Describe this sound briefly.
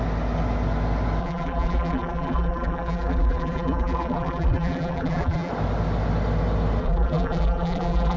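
Mercedes-Benz Actros 3236 K concrete mixer truck's V6 diesel engine idling steadily, with a steady drone of several held tones.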